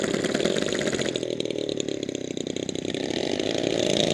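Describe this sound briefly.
Twin model-aircraft engines of a large RC P-38 Lightning running at low throttle on the ground.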